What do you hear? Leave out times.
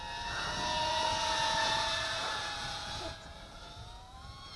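Eachine Racer 180 tilt-rotor drone in flight, its four 2205 brushless motors and propellers whining at several steady pitches that drift slightly.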